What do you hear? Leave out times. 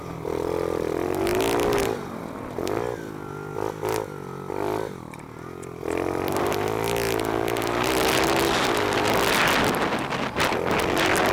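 Small four-stroke pit bike engine with an FMF exhaust, heard up close from the rider's helmet, revving up and dropping back in pitch over and over as it accelerates out of and slows into the corners of a dirt track. Wind rushes over the microphone in gusts.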